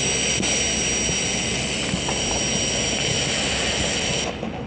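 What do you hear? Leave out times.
Steady hiss with a faint high whine from blank videotape playing through a TV speaker.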